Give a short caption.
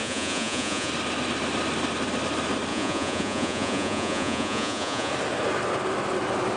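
A 5XZD-15AC grain cleaner and grader running steadily: an even, noisy rattle of grain moving over and falling from its screen deck, over a steady low machine hum.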